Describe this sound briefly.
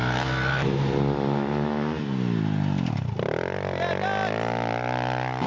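Four-stroke pit bike engines revving hard as the bikes race past and through corners, the pitch climbing and dropping over and over as riders work the throttle and shift.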